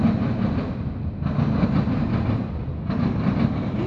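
Freight cars of a CSX mixed freight train, tank cars and covered hoppers, rolling past close by: steel wheels running on the rails with clickety-clack, and a louder clatter about every second and a half.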